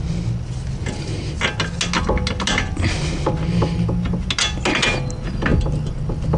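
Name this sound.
metal parts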